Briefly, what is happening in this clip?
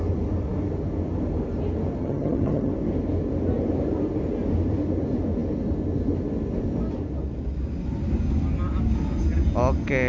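Steady low rumble of a passenger train on the move: wheels running on the track and the coach travelling at speed.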